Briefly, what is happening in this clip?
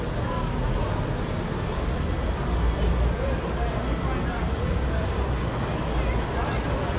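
A steady low rumble with faint, indistinct voices underneath.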